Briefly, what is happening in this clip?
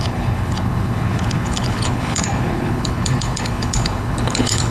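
Light metallic clicks and clinks of a spring-loaded cylinder hone being handled as honing stones are fitted onto its arms.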